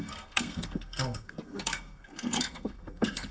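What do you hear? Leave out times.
Irregular metallic clicks and clinks of fittings, nuts and tools being handled while the injector lines are fitted to a diesel injection pump.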